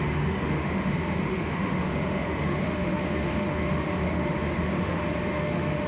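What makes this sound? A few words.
contactor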